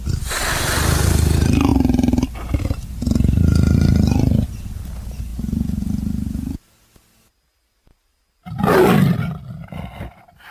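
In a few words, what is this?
leopard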